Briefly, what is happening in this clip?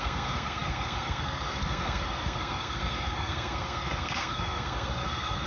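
Electric stand mixer running steadily, its motor whining as the flat beater churns a thick chicken and cream cheese filling in a steel bowl.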